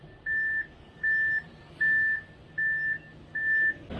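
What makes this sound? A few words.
backup alarm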